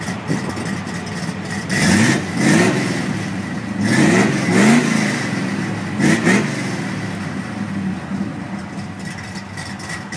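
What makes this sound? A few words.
car engine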